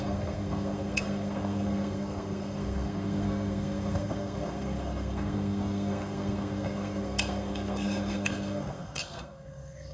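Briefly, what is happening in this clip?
Midea front-loading washing machine in its wash cycle: the drum motor hums steadily while hard bits on the tumbling laundry click against the drum.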